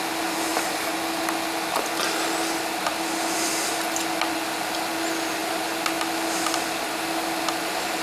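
Steady hiss with a constant low hum running under it, broken by a few short faint clicks.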